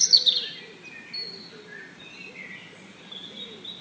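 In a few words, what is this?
bird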